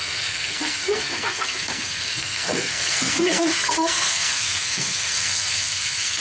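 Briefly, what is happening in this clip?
Chopped chili, shallots and tomato frying in oil in a wok: a steady sizzle, with a metal spatula stirring and knocking against the pan a few times.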